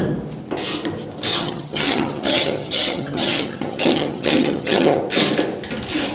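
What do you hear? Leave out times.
Ratchet with a T40 Torx bit clicking in quick, repeated strokes as it backs out the screws of a tailgate bracket.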